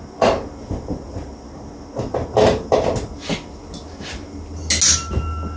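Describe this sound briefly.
Sheet-metal breaker panel cover being handled: a string of light knocks and clicks.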